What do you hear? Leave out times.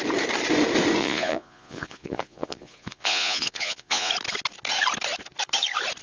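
Bandsaw running steadily while roughing out a block of hard black cherry, its note swelling and easing in pulses.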